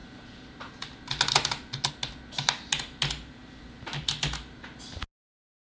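Keys of a mechanical keyboard being typed in irregular runs of sharp clacks, starting about a second in and stopping abruptly a little after five seconds.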